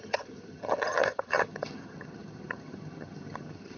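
Camera handling noise: a couple of sharp clicks, then a tight cluster of knocks and crackles about a second in as the camera is moved and set down over the work table, followed by a few faint ticks.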